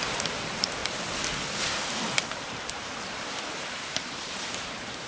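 Small waves washing onto a stony gravel beach with wind, a steady hiss with a few faint ticks scattered through it.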